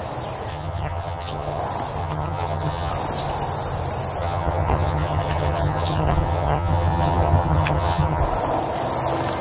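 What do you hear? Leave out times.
Insect chorus in brushland.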